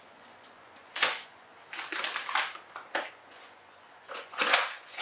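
A sharp click about a second in and another around three seconds, between bursts of plastic crinkling and rustling: a wet-wipes packet being handled, its flip-top lid snapped open and a wipe pulled out.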